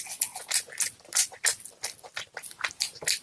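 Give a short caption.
Close mouth sounds of a person chewing a mouthful of rice and chicken curry eaten by hand: many short, wet clicks.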